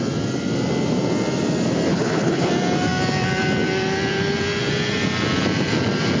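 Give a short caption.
Yamaha YZF-R6 inline-four engine accelerating hard out of a corner, its pitch climbing steadily through the revs.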